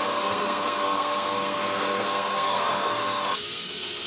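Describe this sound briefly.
Sandblasting gun hissing steadily as it blasts an alloy motorcycle wheel.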